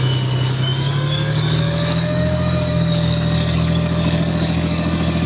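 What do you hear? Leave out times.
Challenger armoured repair and recovery vehicle driving past.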